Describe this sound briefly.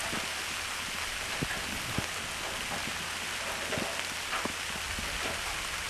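Steady rain falling through the woods, an even hiss with many separate drops ticking sharply close by.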